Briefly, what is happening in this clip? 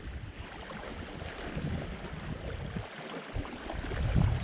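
Wind buffeting the microphone in uneven gusts, with a steady outdoor hiss.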